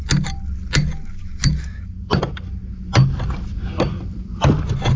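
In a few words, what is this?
pickaxe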